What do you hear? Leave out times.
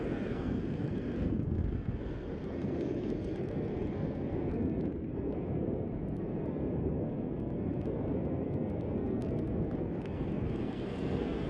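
Wind rushing over an action camera's microphone on a selfie stick in tandem paraglider flight: a loud, steady, low rushing.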